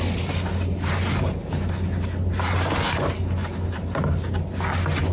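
Soft rustling and light taps of paperback picture books being handled and their pages turned, coming in short swishes every second or so.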